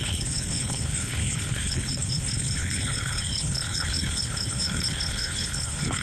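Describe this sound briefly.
Night chorus of crickets and frogs.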